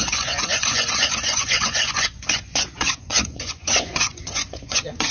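A utensil stirring and scraping in a cooking vessel, in quick repeated strokes a few times a second.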